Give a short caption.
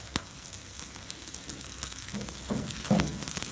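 Dried anchovies (ikan bilis) frying in hot oil in a non-stick frying pan, sizzling more and more loudly after they are tipped in, with sharp crackling pops. A spatula stirs them.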